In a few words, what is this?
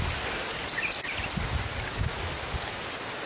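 outdoor ambience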